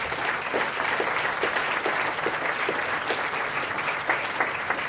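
Audience applauding: steady, dense clapping from a large room, with a few sharper single claps standing out near the end.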